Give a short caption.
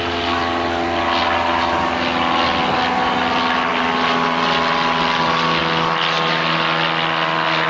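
Single-engine propeller plane flying low overhead.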